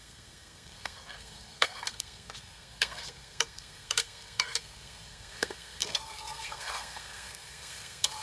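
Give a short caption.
A metal spatula stirs chicken pieces frying in a steel karahi, with sharp clinks and scrapes of metal on the pan over a steady sizzle. The clinks come in scattered clusters.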